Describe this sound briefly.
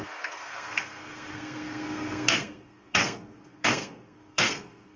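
Hammer blows on the food truck's sheet-metal wall at the cut-out for the exhaust fan.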